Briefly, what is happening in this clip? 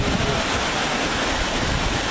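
Waterfall cascading down granite boulders: a steady rush of falling water.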